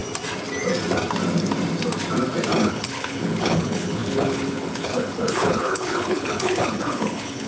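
Food sizzling as it fries in a pan while a ladle stirs and scrapes it, with frequent sharp clicks against the pan.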